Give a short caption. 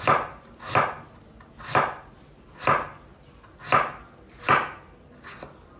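Chef's knife slicing raw potato on a wooden cutting board, each cut ending in a knock of the blade on the board.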